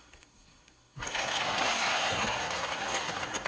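A lecture-hall blackboard scraping and rumbling steadily for about two and a half seconds, starting about a second in, as a board is moved or worked on.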